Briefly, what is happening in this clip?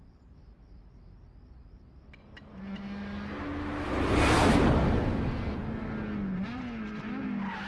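Ferrari sports car arriving fast: after a quiet stretch.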